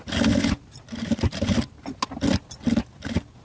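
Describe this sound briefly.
Sewing machine stitching slowly through thick layers of bag fabric and lining, worked stitch by stitch for a reinforced seam.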